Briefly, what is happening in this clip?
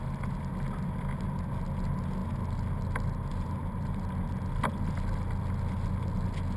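Jeep Wrangler engine and drivetrain running as a low, steady drone while driving over a snow-covered road, picked up by a camera mounted outside on the hood, with wind noise over it. A few short bursts of noise break through.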